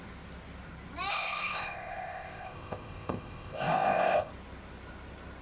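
Garut sheep bleating in the pen: a quavering bleat about a second in, then a louder, harsher bleat about three and a half seconds in, with a couple of light knocks between them.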